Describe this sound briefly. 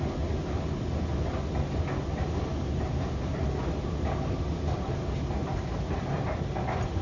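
2013 KONE escalator running while being ridden down: a steady mechanical rumble of the moving steps and drive.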